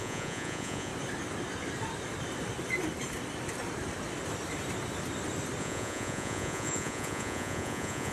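Children's car carousel spinning: the steady running noise of its turning platform and drive, with a faint click about three seconds in and another near seven.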